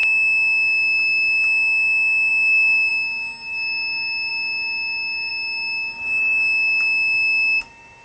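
T-962 reflow oven's buzzer sounding one continuous high-pitched beep, its end-of-cycle signal that the reflow profile is done. It cuts off suddenly about seven and a half seconds in, when the oven's stop button is pressed.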